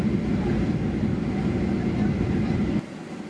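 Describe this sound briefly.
Jet airliner on its landing rollout, heard inside the cabin.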